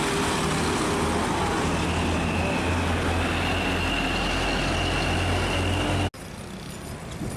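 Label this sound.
truck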